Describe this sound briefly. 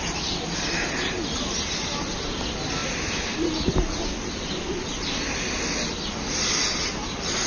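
Outdoor park ambience: a steady background of distant noise with birds chirping.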